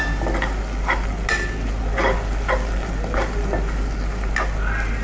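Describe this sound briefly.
Spatula stirring and scraping frying onions and spices in a stone-coated frying pan, with irregular sharp knocks against the pan over a quiet sizzle.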